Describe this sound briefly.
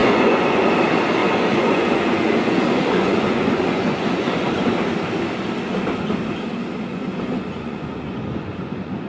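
Freight train of empty stake wagons rolling past on the rails, its wheels running steadily.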